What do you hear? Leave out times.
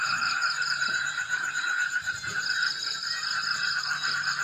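Night chorus of calling frogs and insects: steady, rapid trilling at several pitches at once, with no break.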